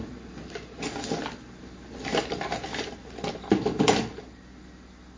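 Four short bursts of clicking and rattling from small objects being handled on a workbench. The loudest comes about four seconds in.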